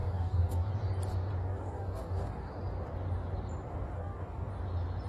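A few faint clicks of a 3 mm Allen key working the rear screw of an aluminium rifle chassis, over a steady low hum.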